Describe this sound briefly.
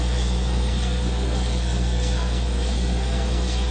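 Truck-mounted DTH drilling rig running: a loud, steady diesel drone with constant higher tones over it.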